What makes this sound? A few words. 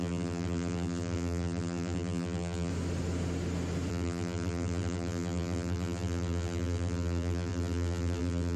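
pushback tug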